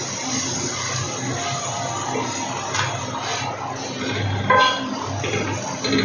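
Oil sizzling under a stuffed roti on a tawa, with a metal spatula scraping and clicking against the pan. A ringing metallic clink about four and a half seconds in.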